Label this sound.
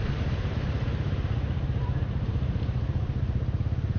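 motorcycle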